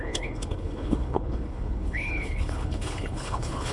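A bird calling twice in the woods: short whistled notes that rise in pitch, one right at the start and one about two seconds in. Faint rustling of dry leaf litter follows as the dog runs across it.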